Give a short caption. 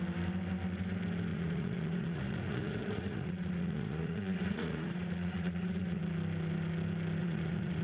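Quadcopter's electric motors and propellers whining steadily in flight, heard from the onboard camera.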